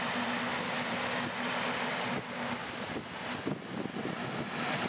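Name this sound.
paddle wheel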